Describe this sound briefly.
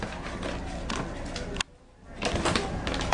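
A small dog rummaging through gift bags and treat packaging, making irregular crinkling, rustling and clicking of paper and plastic.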